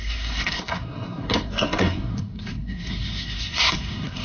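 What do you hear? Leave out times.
Steady rubbing and scrubbing on paper, typical of distressing or inking the edges of journal pages, with a few sharp taps along the way.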